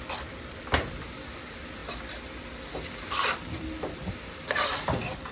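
A spoon stirring and scooping thick curried chickpeas in a pot, with a few sharp taps against the pot near the start, the loudest about half a second in, then short scraping sounds.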